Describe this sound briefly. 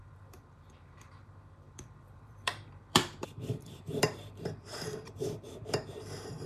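Small kitchen clicks and taps from spice jars and a plate on a counter.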